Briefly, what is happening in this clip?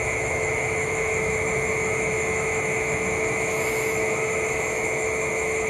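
Distant airliner jet engines running steadily: a hum with a held high whine.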